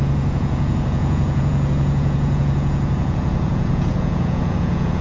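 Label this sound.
truck engine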